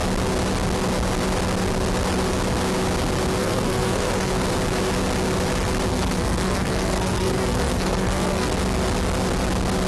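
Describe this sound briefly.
Open-cockpit microlight trike in flight: its engine and propeller run at a steady cruise, a constant droning hum under heavy wind rush on the microphone.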